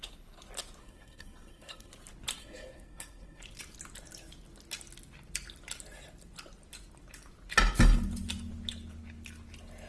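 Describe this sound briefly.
Close-miked eating sounds: wet squelching of rice being mixed with chicken curry gravy by hand, and biting and chewing a roasted chicken leg, with many small wet mouth clicks.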